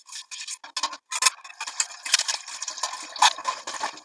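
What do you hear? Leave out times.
Dishes being scrubbed by hand in a stainless steel sink: spells of scouring strokes on steel pots, with short pauses between them, broken by sharp clanks and clinks of metal dishes being handled.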